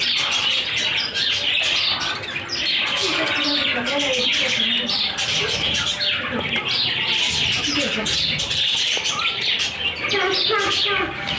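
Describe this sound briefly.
Many small birds chirping continuously.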